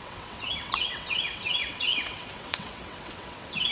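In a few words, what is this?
bird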